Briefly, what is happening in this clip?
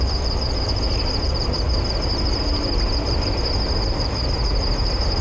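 Insects trilling at one steady high pitch, over a low, even rumble.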